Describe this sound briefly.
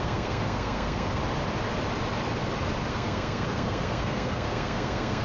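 Steady rushing noise of a bicycle ride, wind buffeting the microphone over road noise, with no distinct events.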